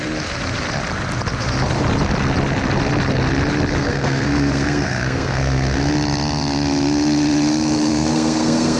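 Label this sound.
motorcycle engine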